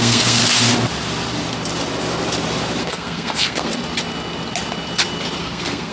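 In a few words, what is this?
plastic bag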